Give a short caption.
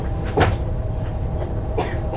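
Diesel railcar's engine running steadily with a low rumble, with several short knocks and clunks in the car.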